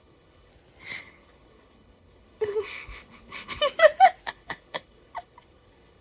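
A woman laughing: a burst of short, breathy giggles and gasps starting a little under two and a half seconds in.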